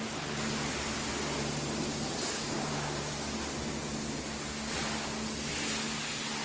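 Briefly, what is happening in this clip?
Tank-washing plant machinery running steadily: a constant low mechanical hum under a dense hiss.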